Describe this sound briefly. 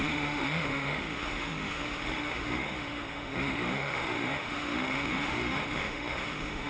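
Engines of off-road racing vehicles on a scramble course, revving up and falling back again and again, with more than one engine heard at a time.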